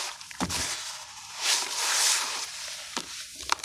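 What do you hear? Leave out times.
Hands crushing and crumbling chunks of sand in a plastic tub: gritty crunching and crackling.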